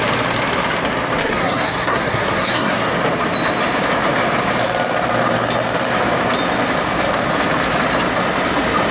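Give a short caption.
Diesel engines of heavy track-work equipment running, with a steady low hum and irregular metallic clanks and knocks.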